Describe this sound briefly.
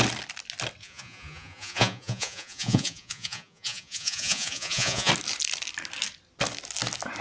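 Plastic shrink-wrap being picked at and peeled off a Blu-ray case, crinkling and crackling.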